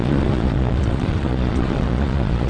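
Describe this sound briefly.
Steady wind rushing over a car-mounted action camera's microphone at road speed, mixed with low tyre and road rumble; no engine note stands out.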